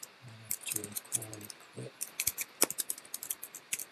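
Computer keyboard keystrokes: a run of quick, irregular key clicks, with the sharpest strike near the three-second mark.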